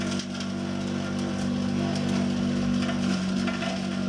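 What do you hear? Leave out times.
Chopping and grinding machine running with a steady hum while its blades shred leafy green branches fed into the hopper.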